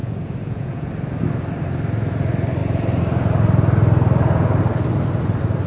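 A motor vehicle passing by: a low engine drone that swells to its loudest about four seconds in, then fades.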